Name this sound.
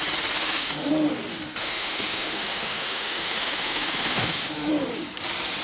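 carpet extractor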